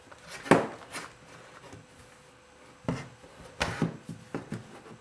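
Handling noise as a Kiev 4 rangefinder camera is taken out of its leather case: a few short knocks and rubs of the camera body against the case, the sharpest about a second in and a cluster more around three to four seconds in.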